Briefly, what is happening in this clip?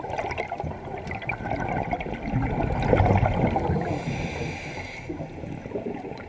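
A scuba diver breathing through a regulator underwater: a few breath cycles.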